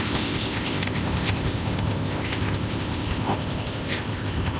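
Bachmann N-scale model locomotive running round a small oval of E-Z Track: a steady low hum from its small motor and wheels, with a few faint clicks.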